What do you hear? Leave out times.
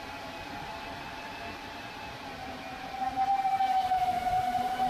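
FPV quadcopter's brushless motors and propellers whining in flight, picked up by the onboard action camera.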